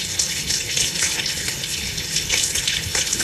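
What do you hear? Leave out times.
Steady rain on a window pane: a dense hiss of fine crackle from countless droplets, with the odd louder single drop tapping on the glass.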